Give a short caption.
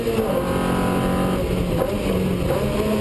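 Lotus race car's engine heard from inside the cockpit at racing pace, the note climbing through each gear and dropping back at the gear changes and braking points several times.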